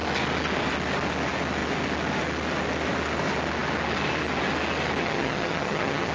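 Diesel locomotive engine running steadily close by: a loud, even rumble with a steady low hum underneath.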